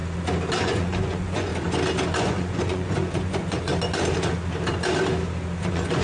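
Hydraulic rock breaker on a Komatsu PC200 excavator hammering at rock in a rapid clatter, over the steady drone of the excavator's diesel engine.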